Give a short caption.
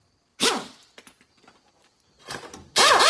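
Wrench work on a pickup's rear-bumper bolts: a series of short bursts as bolts are worked loose.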